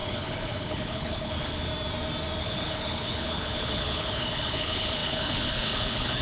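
Eachine E58 pocket quadcopter in flight, its propellers giving a steady high whine over a lower hum, the pitch wavering a little and growing slightly louder near the end.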